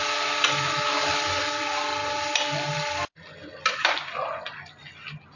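Spinach purée and potatoes sizzling in a metal pan, with a steady hum of several tones over the sizzle. This stops abruptly a little over halfway in. Then a metal slotted spoon stirs water into the pan, clinking against the side with sloshing and splashing.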